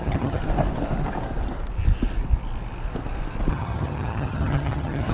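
Mountain bike riding down a rough dirt singletrack: tyres rolling over dirt, roots and rocks, with a steady low rumble and frequent knocks and rattles from the bike.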